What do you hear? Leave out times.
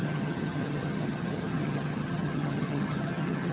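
Steady low hum with an even hiss: background room noise, with no distinct events.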